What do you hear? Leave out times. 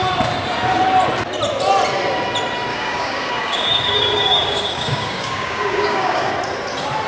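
Live gym sound of a youth basketball game: a basketball bouncing on the hardwood court, with players and spectators calling out in a large echoing hall.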